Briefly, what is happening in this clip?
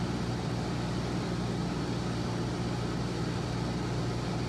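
Cessna 182's piston engine and propeller droning steadily in flight, heard from inside the cabin.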